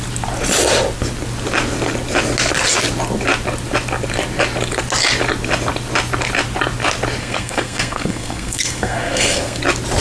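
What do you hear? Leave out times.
Close-miked eating: chewing and crunching of coleslaw, with many small clicks of a fork and mouth.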